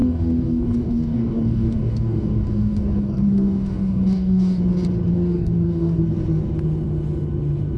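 Jet airliner engines and cabin noise heard from inside the cabin: a steady, loud rumble carrying a tone that slowly falls in pitch as the engines spool down while the plane rolls along the runway after landing.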